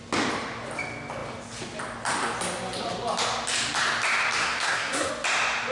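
Table tennis rally: a celluloid ping-pong ball clicking sharply off rubber-faced paddles and the tabletop, a string of quick pings about every half second. Voices are heard alongside.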